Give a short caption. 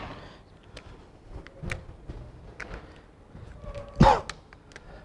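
Handling noises at a whiteboard: a few sharp clicks and knocks of markers and a handheld object.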